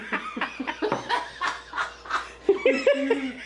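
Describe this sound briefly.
People laughing in many short bursts.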